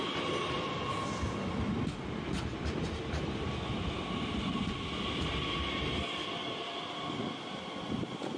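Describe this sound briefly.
DB Class 442 Talent 2 electric multiple unit passing close by, its wheels clattering over the rails, with an electric motor whine that glides up and down.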